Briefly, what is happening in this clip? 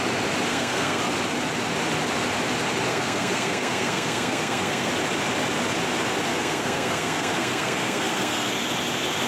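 Loud, steady noise of a textile comber running, an even whirring hiss with no clear beat.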